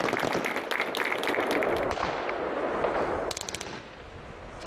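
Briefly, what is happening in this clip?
Aerial fireworks going off.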